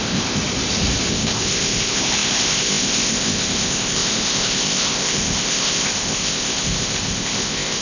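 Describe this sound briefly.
Waterfall rushing steadily as it plunges into a pool.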